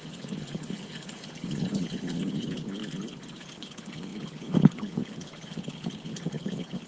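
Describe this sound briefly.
Water pouring from a pipe into a pond, a steady splashing stream.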